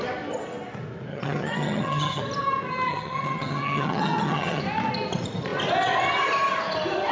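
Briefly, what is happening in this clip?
Basketball game sounds in a large gym: a ball dribbled on the hardwood floor amid shouting voices from players, coaches and spectators.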